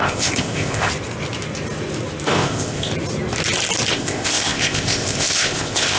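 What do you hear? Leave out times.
Plastic shrink wrap on a sealed trading-card box crinkling and tearing as hands unwrap it, in irregular crackles with a few sharper rips.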